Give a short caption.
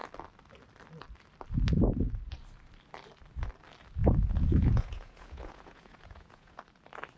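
Footsteps crunching on a wet forest track, short irregular steps throughout.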